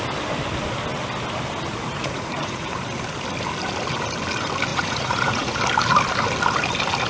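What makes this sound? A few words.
stream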